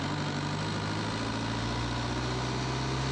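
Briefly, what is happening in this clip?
Cummins 4BT 3.9-litre four-cylinder turbodiesel running under load while driving, heard from the open engine bay. Its pitch climbs and falls several times as the revs change.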